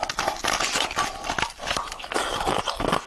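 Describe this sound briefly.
A person biting and chewing a solid block of ice, the ice crunching and cracking between the teeth in rapid, irregular bites.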